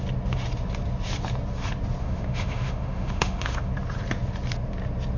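Paper handled up close: letters and sheets rustling and scraping as they are tucked into a paper envelope and the flap is worked. There are irregular short crinkles and a sharp click about three and a half seconds in.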